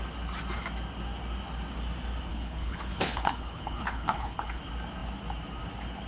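Hard plastic dust cover being handled and fitted against a gaming chair's metal recline bracket: a few light clicks and knocks, the sharpest about three seconds in, over a steady low hum.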